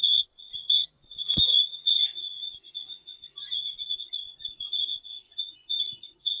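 High-pitched audio feedback squeal over a video call: a single wavering tone that keeps breaking up, with one sharp click about a second in, then stopping shortly before the end. It is the sign of an echo loop in the call, with the speaker's own voice being sent back to her.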